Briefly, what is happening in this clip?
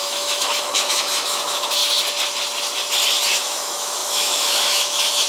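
Handheld electric air blower running, a steady motor whine over loud rushing air as it blows dust out of a robot vacuum's dustbin and filter compartment.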